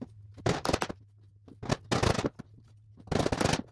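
Hammer driving small nails into the joints of a wooden beehive frame: four quick runs of sharp taps, each lasting a fraction of a second, about a second apart.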